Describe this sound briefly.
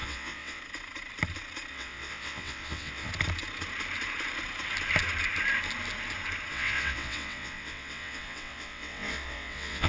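Dirt bike ridden over a rough forest trail, heard from a helmet camera: wind rumble on the microphone and knocks from bumps over the engine.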